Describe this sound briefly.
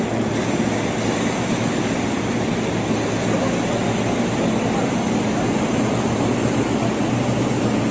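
Steady outdoor background noise: a low hum under an even wash, with no distinct events.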